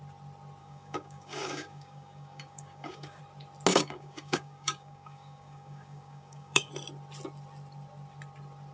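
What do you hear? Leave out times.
Eating sounds: a metal spoon clicking and scraping on a glass plate, in scattered sharp taps with a few louder knocks, over a steady low hum.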